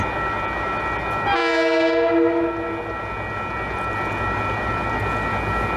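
Multi-tone diesel locomotive horn giving one blast about a second and a half long, about one and a half seconds in, from an approaching New Zealand DFT-class locomotive, over the steady low drone of its diesel engines.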